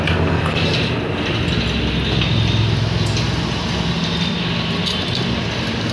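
Light metallic clicks and clinks of a motorcycle timing chain being fed by hand into the engine's cam chain tunnel, over a steady low mechanical hum.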